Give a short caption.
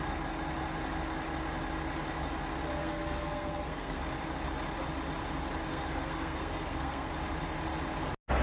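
Diesel railcar's engine idling at the platform, a steady hum.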